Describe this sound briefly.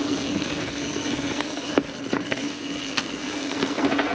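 Mountain bike rolling down a dirt woodland trail: a steady tyre rumble on the packed earth, with the bike clattering and knocking over roots and bumps several times, and wind noise on the camera's microphone.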